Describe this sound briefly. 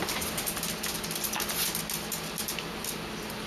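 Claws and paws of a pet skunk and a Yorkshire terrier clicking and tapping on a hard floor as they trot around. The taps come irregularly, in quick clusters.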